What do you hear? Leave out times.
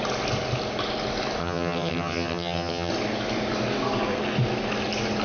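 Steady background noise of a building interior: a continuous hiss over a low hum.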